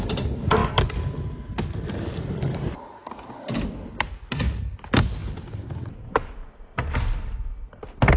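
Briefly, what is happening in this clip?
Skateboard wheels rolling on a skatepark surface, a continuous rumble, with many sharp clacks and thuds from the board popping, hitting the rail and ledge, and landing.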